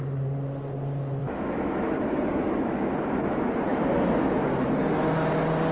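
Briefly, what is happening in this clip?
Rally car at full throttle on a gravel stage, its engine and the hiss of gravel under the tyres growing louder as it approaches.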